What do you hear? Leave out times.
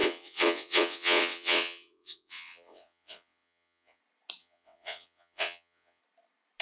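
Small steel gearbox parts of a circular saw being handled and pressed together on a workbench.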